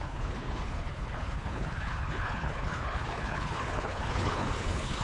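Sea waves washing onto the beach, with wind buffeting the microphone in a steady low rumble.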